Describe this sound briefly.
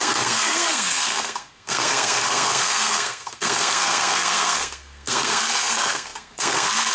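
Electrolux Sport personal blender pulsed on and off.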